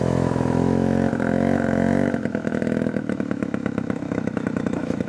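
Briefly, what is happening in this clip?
1969 OMC Snow Cruiser 209E snowmobile's two-stroke engine running under way, revving up and easing off again and again, its pitch rising and falling.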